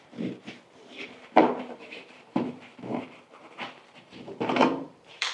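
A series of separate knocks and clatters, about one a second, from objects being handled and set down on a hard surface, with a louder pair near the end.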